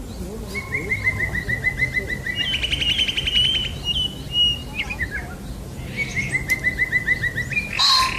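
Blackbird singing in runs of quickly repeated clear notes: one run about half a second in that turns into a faster, higher trill, and a second run a few seconds later. A short, loud, harsh sound breaks in about seven and a half seconds in.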